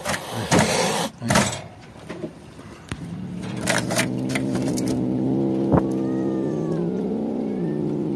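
Feral stray cat hissing in several sharp bursts, then a long, low, steady growl from about three seconds in that dips in pitch near the end: a defensive warning from a cat not yet tamed.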